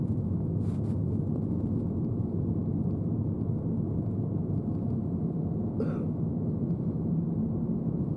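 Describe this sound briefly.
Steady low rumble of a car's engine and tyres on the road, heard from inside the cabin while driving.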